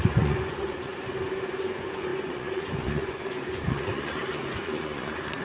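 Hand-milking a Nili-Ravi buffalo: streams of milk squirting into a steel pot, heard as a steady hiss with a few soft low thumps. A steady low hum runs underneath.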